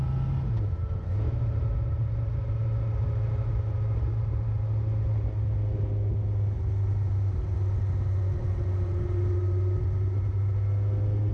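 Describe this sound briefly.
A motor vehicle's engine running while under way, its note slowly rising and falling, with a heavy steady low rumble beneath.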